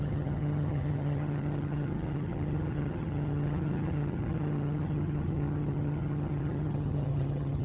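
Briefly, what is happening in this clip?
Airboat engine and air propeller running under way.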